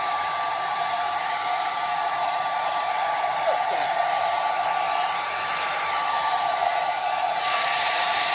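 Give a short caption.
Handheld hair dryer running steadily, a constant rush of air with a steady hum in it, blowing on a pug's wet coat.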